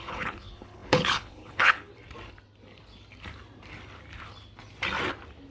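Metal spoon scraping and clinking against a large steel bowl while tossing chana chaat, with a few sharp knocks of spoon on metal.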